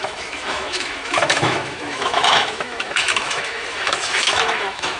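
School binders and their plastic packaging being handled on a store shelf: rustling with a few sharp clicks and taps.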